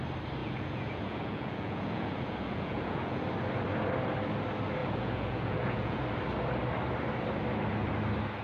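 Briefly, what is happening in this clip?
Steady outdoor urban background noise.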